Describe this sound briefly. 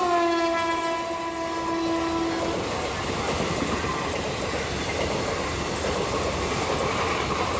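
Indian Railways locomotive horn sounding one long blast as a superfast express runs through a station without stopping.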